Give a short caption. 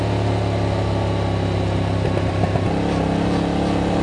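2021 Yamaha MT-07's 689 cc parallel-twin engine through its stock exhaust, running under changing throttle while riding.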